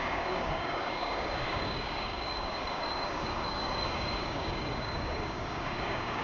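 Boeing 747-400 freighter's four turbofan engines running at taxi power as it taxis: a steady jet rumble with a high, steady whine.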